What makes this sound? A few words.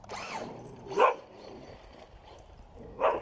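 dog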